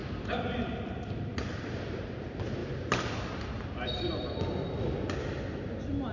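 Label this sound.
badminton racket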